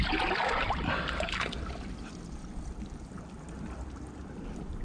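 Shallow tide-pool water splashing and trickling as a gloved hand reaches in under a rock, busiest in the first second or so and then settling to a faint wash.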